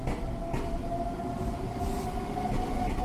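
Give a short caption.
Meitetsu 3700 series electric train pulling away from a station: its motor whine climbs slowly in pitch in several tones as it speeds up, while the wheels click over the rail joints.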